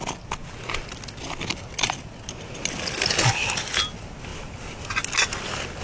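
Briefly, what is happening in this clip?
A small pointed metal digging tool scraping and prying through gravelly soil, with many sharp clicks of small stones knocking together.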